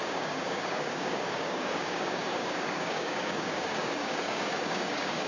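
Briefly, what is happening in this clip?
Heidelberg Speedmaster SM 102 F sheetfed offset printing press running in production, a loud, steady mechanical noise that holds at one level without letting up.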